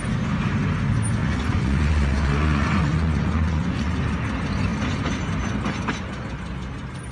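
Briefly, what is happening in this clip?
Steady vehicle rumble and road noise from a car on the move, heaviest in the low end.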